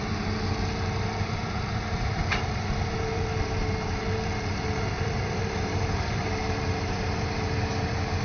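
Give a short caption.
Diesel engines of a Hitachi excavator and a dump truck running steadily.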